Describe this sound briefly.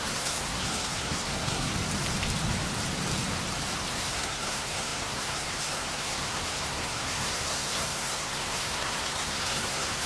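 Steady rain falling on hard surfaces, a continuous hiss of many drops.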